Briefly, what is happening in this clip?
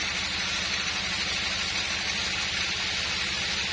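Large sawmill band saw running steadily while its blade rips lengthwise through a thick slab of old teak, with a constant low hum under the noise of the cut.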